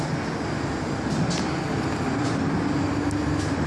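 Road traffic from the streets far below, a steady rumble. A low, steady engine hum comes in a little over two seconds in, with a few faint high ticks.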